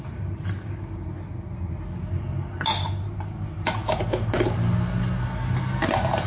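Steel cup and steel bowl clinking as they are handled and set down on a stone countertop, with a plastic lid twisted onto a jar. There are a few sharp clinks: one ringing metallic clink about two and a half seconds in, then several more in the second half, over a low steady hum.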